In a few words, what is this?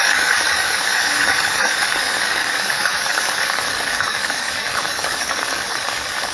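frying fish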